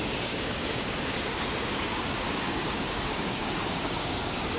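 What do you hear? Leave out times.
Fast, churning river water rushing as a steady roar.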